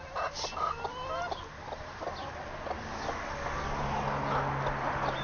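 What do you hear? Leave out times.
A flock of backyard hens clucking as they peck and scratch for worms and sprouts in loose compost, with scattered short pecking taps.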